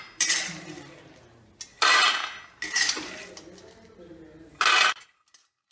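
Raw peanuts poured in handfuls into a stainless steel plate, rattling on the metal in five separate bursts that each die away. The last burst cuts off suddenly.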